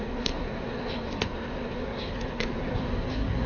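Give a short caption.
Water at a rolling boil in a wok, a steady bubbling hiss over a constant electrical hum, with scattered small pops and ticks.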